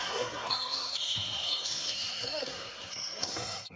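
Basketball game on a hardwood gym court: sneakers squeaking in short high chirps and a basketball bouncing, mixed with players' shouts. It all cuts off suddenly near the end.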